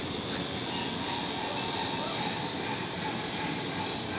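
Corded electric pet clippers running with a steady buzz while trimming the fur on a dog's head.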